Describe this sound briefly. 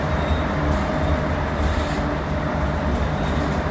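Interior of a 2019 Nova Bus LFS city bus under way: steady engine and road rumble with a whine that slowly rises and falls with speed, a faint high steady tone, and occasional light rattles.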